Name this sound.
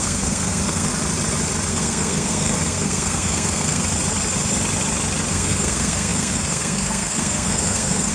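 car engine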